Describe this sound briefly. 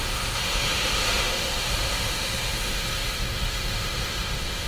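Multi-rotor camera drone hovering, a whine of several steady pitches that waver slightly.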